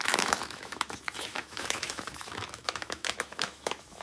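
Glossy wrapping paper being crumpled and lifted out by hand, a dense run of irregular crinkles, loudest in the first half second.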